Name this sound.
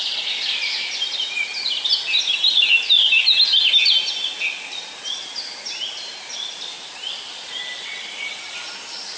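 bird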